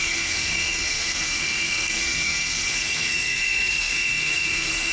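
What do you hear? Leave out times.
Blade mCX micro coaxial RC helicopter running, its small electric motors and rotors giving a steady high whine.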